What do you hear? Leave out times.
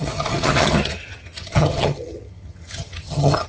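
Table knife sawing through crisp fried fish cakes (pempek) on a wooden cutting board, held with a fork.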